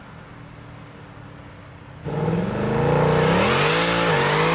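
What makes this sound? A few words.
car engine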